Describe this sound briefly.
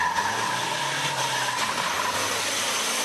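Off-road rally pickup's engine running as it drives past on a dirt track.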